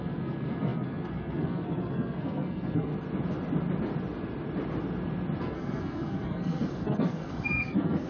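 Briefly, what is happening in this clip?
Seoul Line 1 electric train with Mitsubishi GTO-VVVF inverter drive, heard from inside a car as it picks up speed out of a station: a steady rumble of wheels on track with occasional clacks and a few brief high squeaks.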